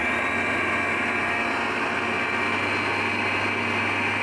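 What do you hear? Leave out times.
Two planetary stand mixers whipping cooked egg whites and sugar into meringue with wire whisks, their motors whining steadily.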